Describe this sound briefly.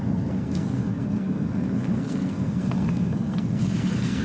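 Car moving slowly, a steady low engine and road rumble heard from inside the cabin.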